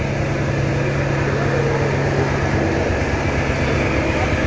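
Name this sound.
motorcycle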